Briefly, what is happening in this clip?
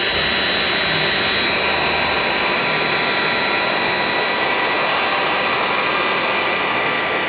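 A Clairol DryGuy 1000-watt handheld hair dryer running steadily on its hot setting, a loud rush of air with a steady high-pitched whine. It is being used as a heat gun to shrink a new plastic wrap onto a lithium-ion vape battery.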